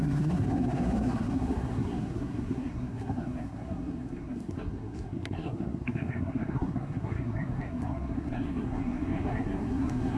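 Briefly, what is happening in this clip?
City road traffic: a vehicle passes close by.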